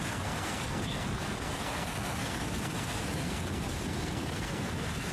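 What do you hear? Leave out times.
Steady city road-traffic noise from cars driving past on a wet winter street, with a low rumble and wind buffeting the microphone.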